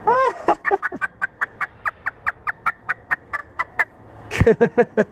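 African grey parrot mimicking a hysterical human laugh. One rising-and-falling "ha" is followed by a fast, even run of short falling "ha" notes, about six a second for over three seconds. A few more voice-like laugh sounds come near the end.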